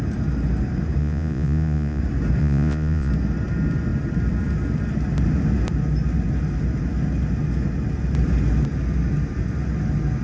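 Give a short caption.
Airplane cabin noise in flight: a steady low rumble of engines and airflow heard from inside the cabin, with no break or change.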